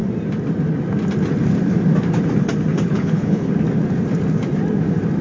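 Airliner's landing roll heard from inside the cabin: a loud, steady roar of engines and rushing air that swells about half a second in and then holds.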